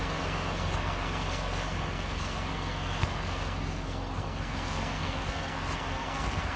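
A farm vehicle's engine running steadily, an even low hum.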